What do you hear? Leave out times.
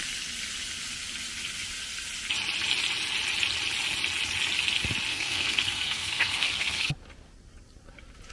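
Meat chops frying in hot fat in a cast-iron skillet: a steady sizzle.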